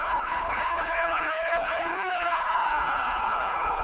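A man's voice calling in long drawn-out notes, held level at first and then sliding slowly downward over about the last two seconds.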